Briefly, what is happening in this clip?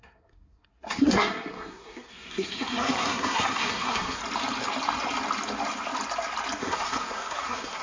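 A Kohler toilet flushing.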